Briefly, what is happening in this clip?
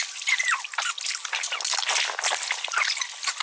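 Pool water splashing and dripping around an inflatable dinghy as people move in and out of it.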